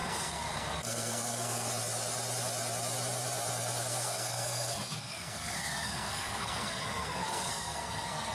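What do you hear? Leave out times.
Modified John Deere pulling tractor's diesel engine running hard under full load as it drags a weight-transfer sled: a loud, steady drone.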